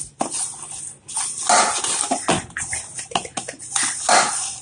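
Hands kneading stiff rice-and-urad-dal murukku dough in a metal bowl: the dough is pressed and pushed against the bowl, with rubbing and light knocks of the bowl, two of them louder, about one and a half seconds in and near the end.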